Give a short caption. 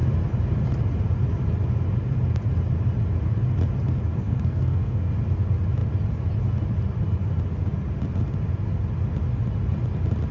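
Cabin noise inside an Embraer E175 regional jet rolling on the ground: a loud, steady low rumble of its GE CF34 turbofan engines and wheels, with no spool-up.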